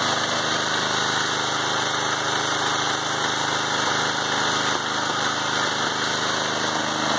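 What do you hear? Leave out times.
Husqvarna 105030BE snowblower's 10.5 hp Tecumseh single-cylinder engine running steadily with the throttle up, just after a cold start on the electric starter.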